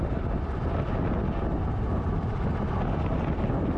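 Motorcycle riding along at a steady pace: engine and wind buffeting the action camera's microphone make a loud, even rumble.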